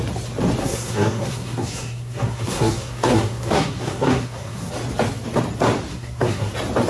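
Irregular thuds of gloved punches landing during boxing sparring, the sharpest cluster in the middle and another about five and a half seconds in, over a steady low hum.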